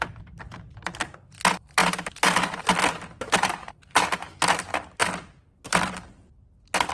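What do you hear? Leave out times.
Small plastic capsules and lidded cups being set down one after another into a plastic drawer organizer: a rapid, irregular run of light clicks and taps.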